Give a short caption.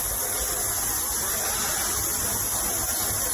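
Water spraying steadily from a handheld pull-down sprayer hose onto a soapy dog and into a stainless-steel grooming tub that has its drain stopped and is filling a little.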